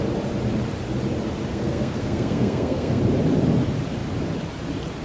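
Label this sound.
thunderstorm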